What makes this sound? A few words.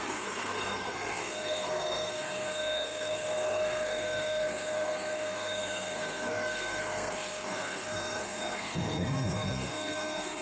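vacuum cleaner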